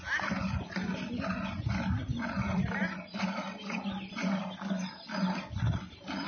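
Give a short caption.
Hand-milking of a cow.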